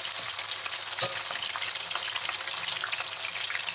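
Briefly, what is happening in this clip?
Prawns, squid and fish pieces in an egg and cornflour coating deep-frying in hot oil in a pot, making a steady, loud sizzle. A few sharp clicks of metal tongs against the pot come through the sizzle as the pieces are turned.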